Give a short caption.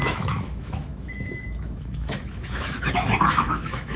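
French bulldogs play-fighting.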